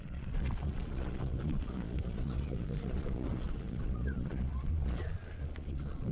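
Wind buffeting the microphone over the rumble and rattle of a mountain bike rolling over a dirt forest trail, with scattered knocks and clicks as the wheels hit roots and bumps.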